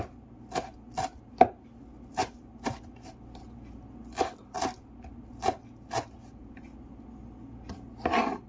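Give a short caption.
Kitchen knife chopping fresh dill on a wooden cutting board.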